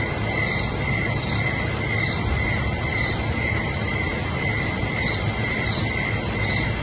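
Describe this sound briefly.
Night ambience.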